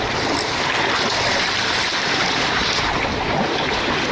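Sea waves washing and splashing against the rock boulders of a breakwater, with wind buffeting the microphone.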